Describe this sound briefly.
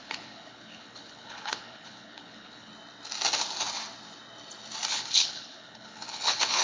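Kitchen knife slicing through an onion on a plastic cutting board: a couple of faint taps early.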